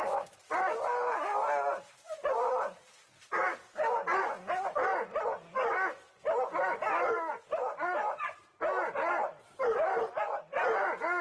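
A pack of hunting hounds, beagles among them, baying and yelping in overlapping bursts as they give tongue at a crevice in the rocks. The calls stop abruptly near the end.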